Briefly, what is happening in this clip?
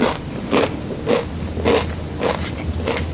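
Close-miked chewing and crunching of fried street food.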